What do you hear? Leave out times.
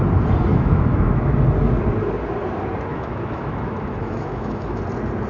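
Wood fire burning in a small box stove: a steady low rushing noise with a few sharp clicks through it.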